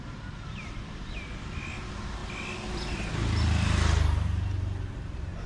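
A motor vehicle passes close by on the street, its engine rising to loudest about three and a half seconds in and then fading away.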